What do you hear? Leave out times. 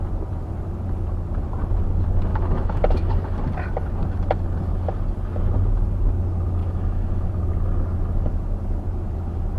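2012 Chevrolet conversion van driving slowly, heard from inside the cab: a steady low engine and road hum.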